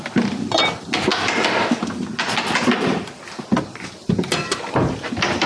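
A run of irregular knocks and clunks on wood: footsteps and the handling of lumber and tools on an OSB subfloor during stair framing.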